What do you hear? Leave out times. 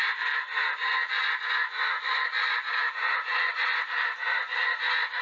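HO-scale model freight train rolling along the track.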